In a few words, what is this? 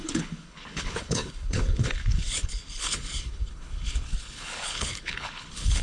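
loom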